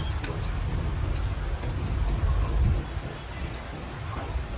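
Insects, crickets by the sound of it, trilling steadily in one high, unbroken band, over a low rumble.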